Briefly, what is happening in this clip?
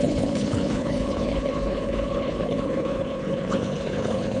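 Small two-stroke petrol engine of a 1/5-scale RC truck, running steadily with a buzzing, chainsaw-like note.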